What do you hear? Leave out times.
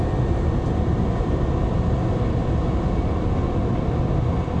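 Cabin noise of a Cessna Caravan rolling on the runway: the steady drone of its turboprop engine and propeller, heard from inside the cabin.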